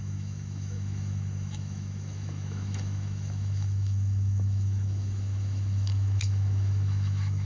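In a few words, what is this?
motor hum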